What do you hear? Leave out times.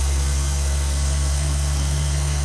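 1975 AM General DJ5-D postal Jeep's engine heard from inside the cab, pulling away and driving under load.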